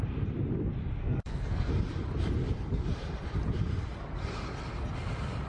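Wind buffeting the microphone of a riding cyclist's camera, a loud, rough, low rumble. The sound cuts out for an instant about one and a half seconds in.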